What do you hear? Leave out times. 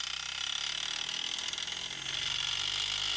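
Dremel rotary tool running with its silicone rubber wheel driving a spinning aluminium disc on an axle.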